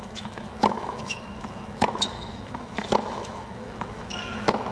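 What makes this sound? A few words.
tennis ball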